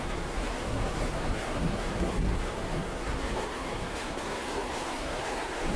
rain on barn with tin roof - Propach, rain on barn with tin roof
inside recording, june 1, 2008 - project: "hasenbrot - a private sound diary"